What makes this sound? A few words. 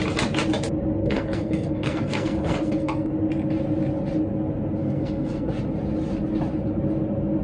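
paper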